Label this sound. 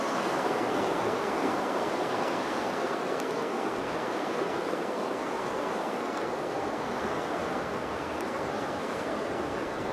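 river water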